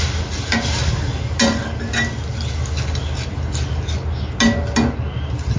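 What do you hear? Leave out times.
Flat metal spatula stirring vermicelli in milk in a metal kadai, scraping and clinking against the pan a few times, over a steady low hum.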